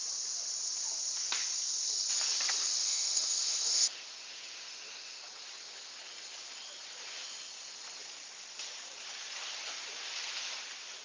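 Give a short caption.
A cicada's high, steady buzz that grows louder.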